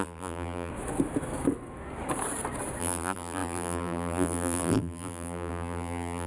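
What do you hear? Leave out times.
Handling noise from hands moving knit sneakers in a cardboard shoebox: scattered soft rustles and light taps.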